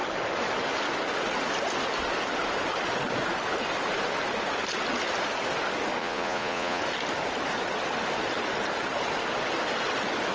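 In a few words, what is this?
river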